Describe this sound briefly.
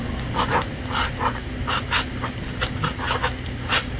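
Sharpie fine-point marker writing on a foam packing insert.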